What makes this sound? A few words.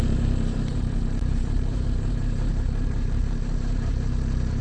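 snowmobile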